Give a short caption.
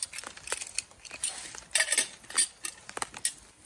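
Wood fire crackling in a small steel kindling stove, with scattered sharp clicks, and metal clinks as a steel flask and a camping kettle are handled.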